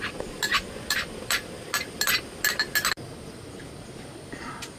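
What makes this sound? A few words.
spoon and bowl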